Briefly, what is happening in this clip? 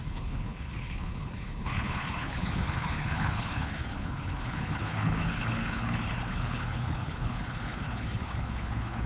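Ikarus 127V city bus at a stop, its diesel engine running steadily.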